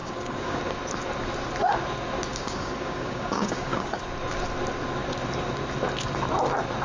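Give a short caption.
A Chihuahua gnawing and chewing a calf neck bone: irregular clicks of teeth on bone.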